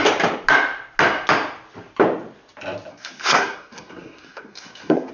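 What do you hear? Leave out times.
A larch block being split into shingles with a shingle iron (froe): a series of sharp wooden knocks and cracking as the blade is driven in and levered through the wood.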